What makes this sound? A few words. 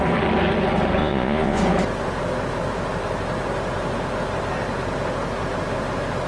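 fire truck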